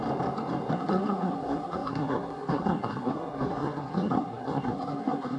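Rikon 8-inch wet sharpener running, its motor and gear drive turning the grinding stone in its water trough with a steady mechanical whir.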